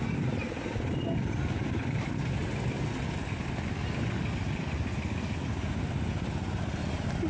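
Street traffic: motorcycles and motorized tricycles running along the road, heard as a steady low rumble.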